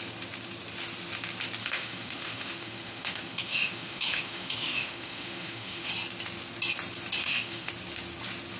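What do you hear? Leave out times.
Fried rice with zucchini and ham sizzling in a wok while a metal spatula stirs and tosses it, with frequent quick scrapes and taps of the spatula against the wok, over a steady low hum.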